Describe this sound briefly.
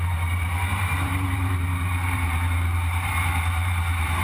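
Sandrail dune buggy's engine running under way, a steady low drone with wind noise over the open frame.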